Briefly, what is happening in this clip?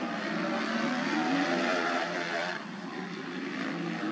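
Engines of 250 cc motocross bikes racing on a dirt track, their pitch rising and falling over and over as the riders open and close the throttle through the corners and jumps.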